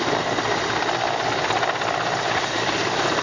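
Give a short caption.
Mil Mi-17 military transport helicopter hovering low, its rotor and turbine engines making a steady, unchanging noise.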